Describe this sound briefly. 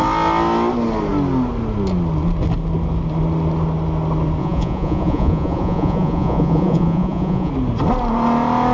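Toyota 2GR-FE 3.5-litre V6 in a mid-engined MR2, heard from inside the cabin under acceleration.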